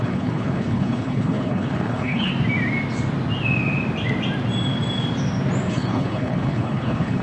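Birds chirping in short calls and brief whistles from about two seconds in, over a faint, steady outdoor background hum.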